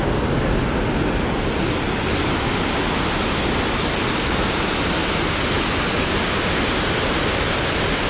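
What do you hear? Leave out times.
Steady, dense rush of water from the Iguazu Falls, an even noise heavy in the low end.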